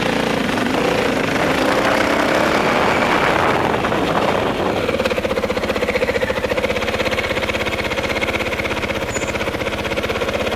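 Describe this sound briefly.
Dirt bike engine running at low revs.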